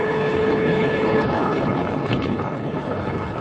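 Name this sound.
jet ski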